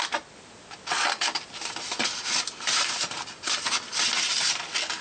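Small scissors snipping into a sheet of paper, with the paper crinkling as it is turned and handled: a string of short, irregular snips and rustles.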